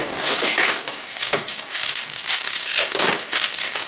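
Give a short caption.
Scissors snipping through long ribbed sticks of hard pulled-sugar candy, giving a fast, irregular series of crisp snaps and crunches as the sticks are cut into short pieces on a metal tray.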